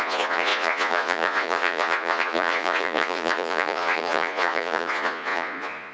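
People applauding: a dense run of hand claps that tapers off near the end.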